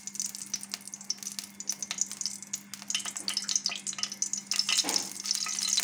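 Hot refined oil sizzling and crackling in a nonstick kadai over a gas flame, heating before whole spices go in, with a steel spoon stirring through it.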